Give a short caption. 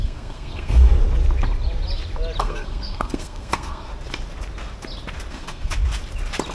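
Tennis played on a clay court: sharp strikes of racket on ball and ball bounces, scattered irregularly.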